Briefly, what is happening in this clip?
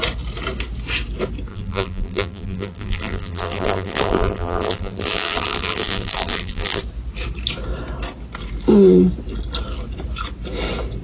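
Close-miked chewing and biting of a burrito, with many short wet mouth clicks.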